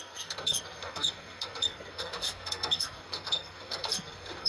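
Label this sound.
freight train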